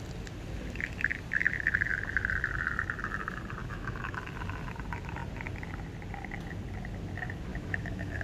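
Espresso streaming from a bottomless basket on a manual lever espresso press into a glass mug, a crackling trickle that starts about a second in, is loudest over the next two seconds and then goes on more faintly, slowly falling in pitch.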